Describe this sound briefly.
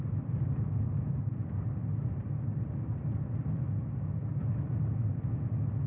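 A car driving steadily along a road: a continuous low engine and tyre drone that holds an even level throughout.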